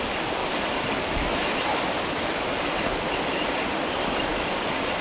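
Heavy rain falling on a pond and the surrounding vegetation: a steady, even hiss.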